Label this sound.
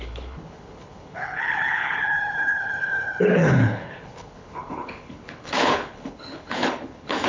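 cordless drill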